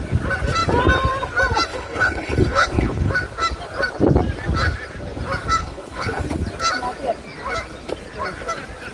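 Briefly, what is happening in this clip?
Geese honking, many short calls in quick succession with several birds overlapping.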